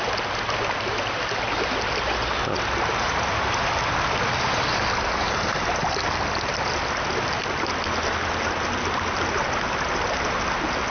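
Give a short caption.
Steady rush of creek water flowing over a shallow riffle.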